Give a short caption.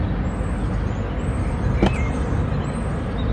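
Steady rumbling ambient noise inside a show cave, picked up by a phone's microphone.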